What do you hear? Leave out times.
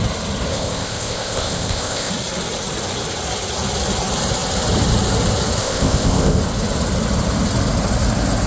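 Gleaner S96 combine running steadily under load while harvesting soybeans: its six-cylinder 8.4-litre twin-turbo diesel together with the threshing and cleaning machinery.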